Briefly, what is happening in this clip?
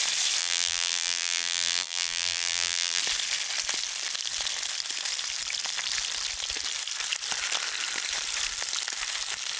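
Brook trout frying in a pan, sizzling steadily with a fine crackle.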